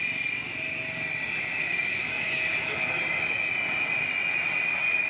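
Jet fighter's engine running at high power as the aircraft rolls down the runway: a steady roar with a high, steady whine over it.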